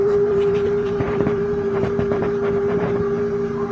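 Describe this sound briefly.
Homemade egg incubator running: a steady electric hum with a clear, constant pitched tone, likely from its small fans.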